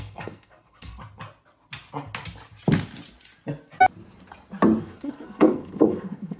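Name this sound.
dog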